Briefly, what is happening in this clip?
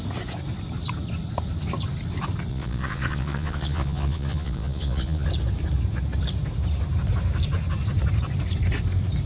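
Jindo dogs panting as an adult dog and a puppy sniff each other, with many light, scattered clicks throughout.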